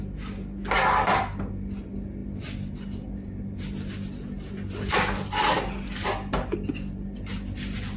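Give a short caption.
Kitchen knife cutting and scraping on a plastic cutting board: short, irregular strokes and a few longer scrapes while an onion is trimmed and peeled, over a steady low hum.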